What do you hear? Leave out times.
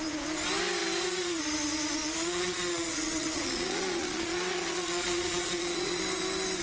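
FPV quadcopter's electric motors and propellers whining as heard from the onboard camera, the pitch rising and falling with the throttle.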